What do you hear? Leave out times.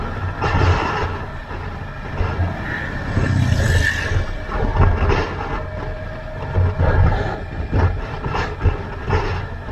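Motorcycle engine running on the move with heavy wind buffeting on the helmet microphone.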